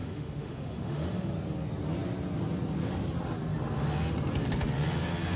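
Many motorcycle engines revving at once in a loud, continuous din, their pitch rising and falling as the throttles are blipped. The noise grows louder about four and a half seconds in.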